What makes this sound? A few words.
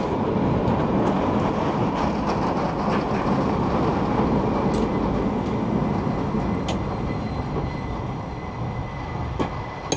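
cable car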